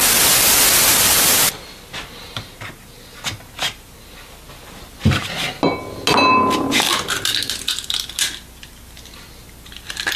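A loud burst of hiss for about two seconds that cuts off sharply, then eggs being handled and cracked into a glass bowl by a robotic prosthetic hand: scattered sharp clicks, eggshell cracks and short clinks of glass.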